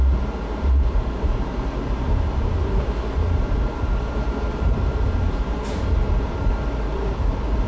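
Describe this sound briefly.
Skin-cooling machine blowing cold air with a steady hum and a faint constant tone.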